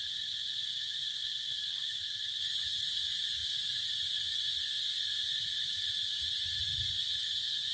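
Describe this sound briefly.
Steady chorus of insects.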